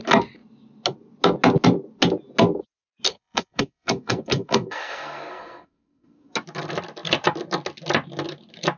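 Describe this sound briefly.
Small magnetic balls clicking as they snap onto one another, in quick runs of sharp clicks, with stretches of dense rattling as rows and sheets of balls are handled and slide against each other.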